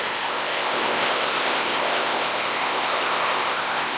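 Heavy downpour: a steady, dense hiss of rain, heard from under a sailboat's canvas cockpit cover.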